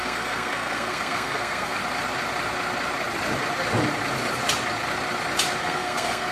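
Forklift engine running steadily at idle, with a brief low sound about three and a half seconds in and a few sharp clicks later on.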